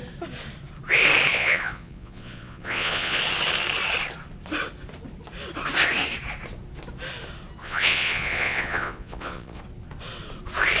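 Repeated breathy whooshing bursts from a person, about one every two seconds, each lasting about a second.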